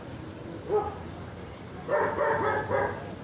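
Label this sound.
dog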